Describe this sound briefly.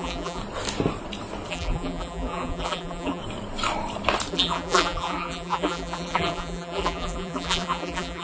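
Close-up eating sounds: chewing mouthfuls of rice and curry, with many small wet clicks as fingers mix rice and touch the metal plates.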